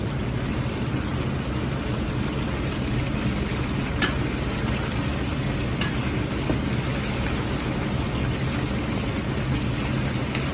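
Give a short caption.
Chicken drumsticks deep-frying in a wok full of hot oil: a steady, rain-like bubbling sizzle with scattered small pops, over a steady low hum.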